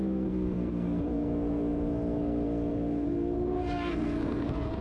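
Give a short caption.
Yamaha YZF-R1M's crossplane inline-four at speed on a racetrack, heard from a camera on the bike.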